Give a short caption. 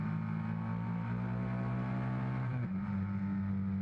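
Pre-1982 racing motorcycle engine heard onboard at full race pace. The engine note rises and falls through the corners and climbs.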